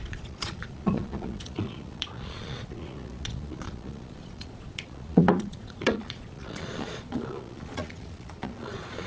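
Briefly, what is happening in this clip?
A person chewing and biting a Nepali rice-and-dal meal with spicy soybean choila: wet mouth sounds broken by many short crunches and clicks, a few of them sharper and louder.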